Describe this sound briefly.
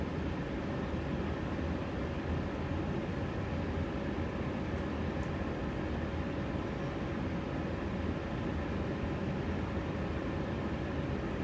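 Steady hum and low rumble inside an electric passenger train standing at a station platform, its onboard equipment running while the train is stopped.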